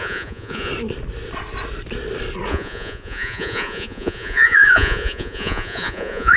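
Young dog giving two short, wavering high-pitched whines, about four and a half and six and a half seconds in, amid scuffling of paws and feet on asphalt.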